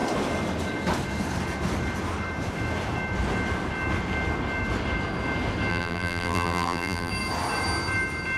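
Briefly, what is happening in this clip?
Freight train of flatcars loaded with steel rails rolling past a level crossing, its wheels making a steady rumble, while the crossing signal's bell rings.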